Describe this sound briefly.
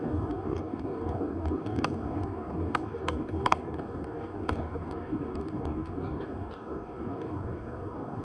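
Bicycle rolling along an asphalt path, heard from the handlebars.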